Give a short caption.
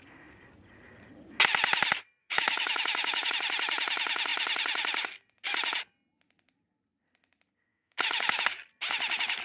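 AK-style airsoft electric rifle firing on full auto.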